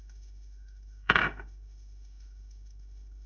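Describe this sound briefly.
Mango chunks tipped from a ceramic plate into a glass blender jug of milk.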